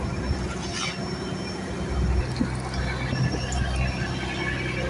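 A fishing trawler's engine running steadily, a low hum that grows fuller about two seconds in, with a thin steady high whine over it and an occasional faint knock.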